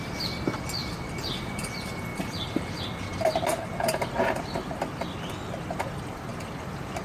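Small clicks and knocks of hands handling a sand filter's pressure gauge and air relief fitting, loudest in a cluster about halfway through. Behind it a bird repeats a short falling chirp about twice a second.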